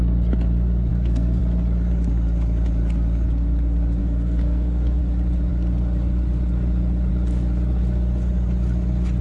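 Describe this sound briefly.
A Sherp amphibious ATV's Kubota four-cylinder turbodiesel runs at a steady pitch.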